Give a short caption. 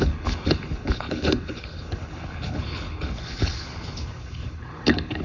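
Small screws being turned out of a Remington 597's steel action part with a hand-held hex-shank screwdriver bit: faint scraping and rubbing of metal on metal, broken by scattered small clicks and a few sharper ticks.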